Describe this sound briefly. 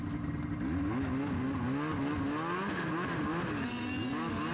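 Two-stroke engine of a stuck 2003 Ski-Doo MX Z snowmobile revving up and down repeatedly as its track spins in slush, trying to drive out.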